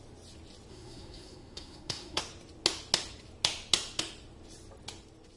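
Hands in thin plastic gloves patting a ball of spiced chicken mince flat between the palms to shape a chapli kabab. The pats begin about one and a half seconds in and come as about ten sharp slaps, two or three a second.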